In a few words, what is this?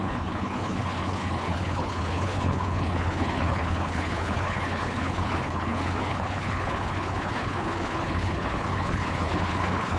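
dump truck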